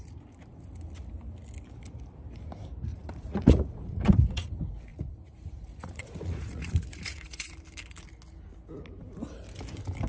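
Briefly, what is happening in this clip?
Car keys jangling and handling clicks.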